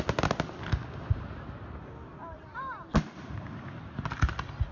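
Aerial fireworks going off: a sharp bang, then a quick run of crackling reports, a single loud bang about three seconds in, and another quick cluster of bangs near the end.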